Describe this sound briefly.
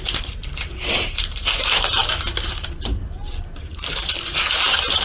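Foil trading-card pack wrappers being torn open and crinkled by hand, in irregular bursts of crackling rustle.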